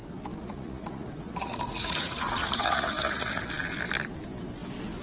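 Coffee poured from a jug into a cup: a splashing stream starting about one and a half seconds in and lasting about two and a half seconds, with a few faint clicks before it.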